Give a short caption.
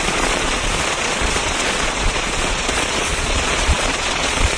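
Steady rain falling, an even hiss of drops.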